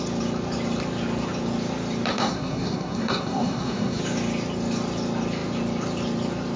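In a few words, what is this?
hum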